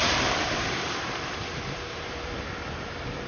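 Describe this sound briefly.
CASA 212 twin-turboprop's engines and propellers passing low overhead on approach to land.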